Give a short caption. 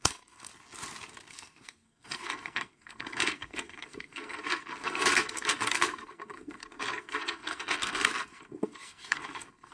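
Crinkling of a clear plastic sticker packet and sticker sheet being handled, with stickers peeled off the sheet, in irregular bursts broken by a few short pauses.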